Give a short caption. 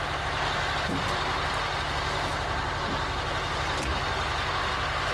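Military truck's engine idling steadily, with a few sharp knocks.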